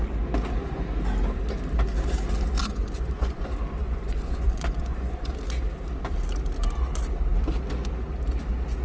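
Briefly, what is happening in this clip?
Newborn kittens nursing on their tabby mother: small scattered suckling clicks and rustles of fur over a steady low rumble.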